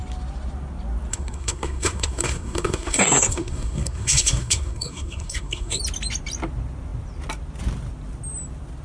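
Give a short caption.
Great tits landing on and hopping about a plastic-bottle bird trap: scattered light taps and clicks of feet and beaks on the plastic and plywood, several brief wing flutters, and three short high calls.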